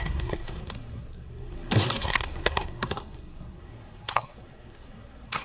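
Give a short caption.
Car tyre rolling over and crushing crunchy objects: bursts of cracking and crunching, with single sharp cracks between them, over the car's steady low engine hum.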